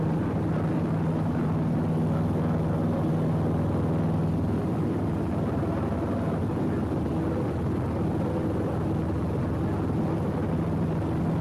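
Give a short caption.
Light single-engine propeller plane's engine at full takeoff power, heard inside the cabin: a loud, steady drone through the takeoff roll and climb-out.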